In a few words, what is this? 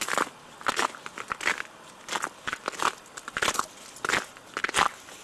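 footsteps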